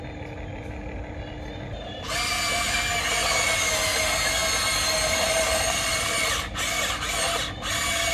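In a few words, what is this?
RC excavator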